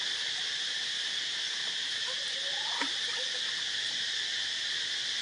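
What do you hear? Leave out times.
Steady, high-pitched insect chorus.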